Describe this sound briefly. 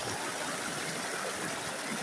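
Shallow rocky stream rushing and splashing over boulders in small rapids.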